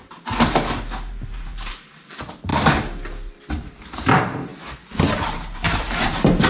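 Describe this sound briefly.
Large cardboard shipping box being handled and opened, its flaps pulled back.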